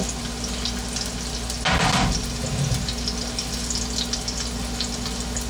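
Two beef burger patties sizzling faintly in a frying pan, with a short clatter of a plate being set down, about three quick knocks, around one and a half seconds in.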